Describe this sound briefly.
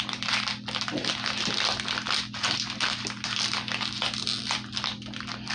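A biscuit packet's wrapper crinkling as it is handled and opened, with dense, irregular crackling throughout.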